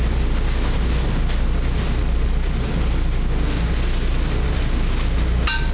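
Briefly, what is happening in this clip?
Loud, steady roar of a commercial kitchen's exhaust hood fans and running equipment, with a low hum underneath.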